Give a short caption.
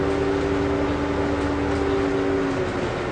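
Volvo Olympian double-decker bus running under way, heard from inside: a low rumble with a steady whine that climbs slowly in pitch as the bus pulls.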